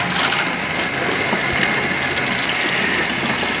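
Water from a garden hose splashing steadily onto potted plants, leaves and soil, a continuous even hiss.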